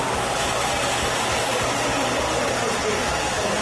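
Handheld hair dryer blowing steadily, a constant even rush of air as hair is blow-dried.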